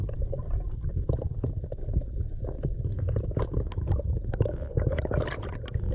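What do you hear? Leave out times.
Muffled underwater water noise picked up by a diver's camera, with scattered clicks.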